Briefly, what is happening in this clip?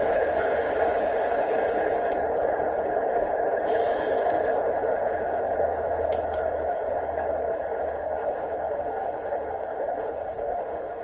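O gauge model diesel locomotive's DCC sound decoder playing a steady idling diesel engine through its small onboard speaker.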